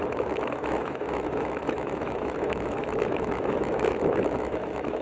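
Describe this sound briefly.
Riding noise from a camera mounted on a bicycle: a steady rush of tyres on the concrete road and moving air.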